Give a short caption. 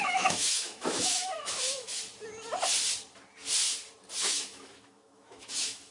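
Grass broom sweeping the floor in a run of brisk swishing strokes.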